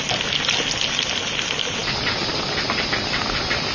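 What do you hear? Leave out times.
Breaded chicken drumsticks deep-frying in hot oil: a steady sizzle with dense crackling pops.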